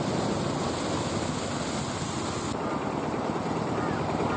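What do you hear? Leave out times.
Auto rickshaw engines running as the three-wheelers drive through flood water on the road, with water splashing and hissing around the wheels.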